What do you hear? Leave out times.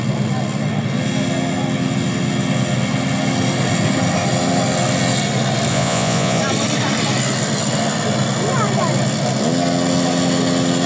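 Small gasoline engine of a motorised drift trike running at steady speeds.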